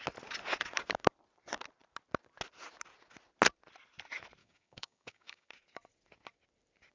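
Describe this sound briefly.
Close handling noise on a handheld camera.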